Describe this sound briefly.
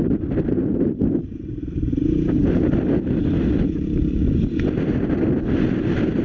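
Motorcycle engine running steadily while riding along a rough dirt road.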